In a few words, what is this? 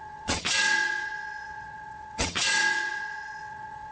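air rifle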